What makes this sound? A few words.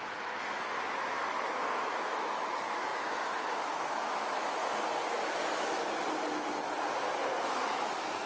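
road traffic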